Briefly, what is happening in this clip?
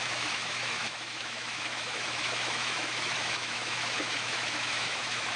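Small waterfall cascading over rocks: a steady, continuous rush and splash of falling water.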